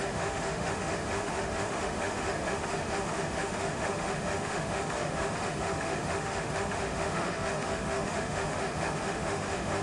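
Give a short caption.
80 W CO2 laser engraving machine running as its head traverses the work: a steady machine hum with a few constant tones, no pauses.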